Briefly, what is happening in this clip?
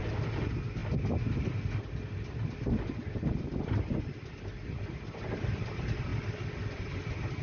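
A vehicle running: a steady low rumble with rapid faint clicks throughout.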